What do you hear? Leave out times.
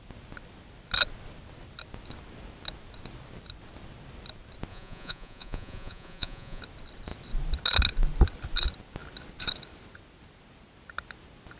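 Irregular small clicks and taps.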